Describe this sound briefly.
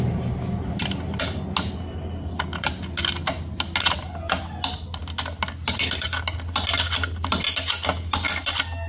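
Quick, irregular metal clicks and taps of a combination spanner working a nut on an engine-mount bracket, coming in rapid clusters.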